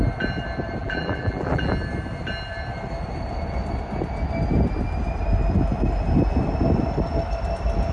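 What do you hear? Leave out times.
BNSF coal train with an EMD SD70MAC diesel leading, approaching with a steady low rumble and irregular rail clatter.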